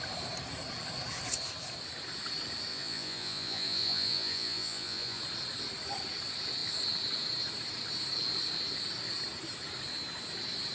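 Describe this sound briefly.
A steady, high chorus of night insects trilling over the even rush of a river.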